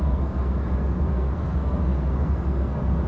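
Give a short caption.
Steady cabin noise inside an Embraer E195 airliner: the low drone of its twin CF34 turbofan engines under the rush of air over the fuselage, holding even throughout.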